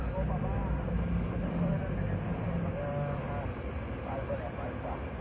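Steady low rumble of a passenger van's engine and road noise heard from inside the cabin while it drives, with faint voices in the background.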